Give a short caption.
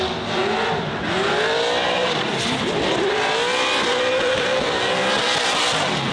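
Two drift cars battling in tandem, their engines revving up and down in repeated sweeps with tyre squeal as they slide.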